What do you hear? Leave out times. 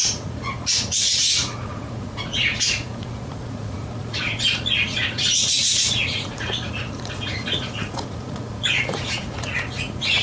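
Kittens playing and wrestling, their claws scratching and scrabbling on sisal rope and carpet in irregular short bursts.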